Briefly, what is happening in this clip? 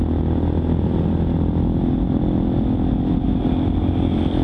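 Honda Monkey 125's single-cylinder four-stroke engine running while riding, its pitch shifting up and down a few times with throttle and gear changes.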